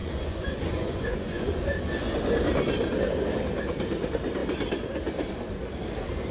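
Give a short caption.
Freight train of coal hopper cars rolling past on the rails.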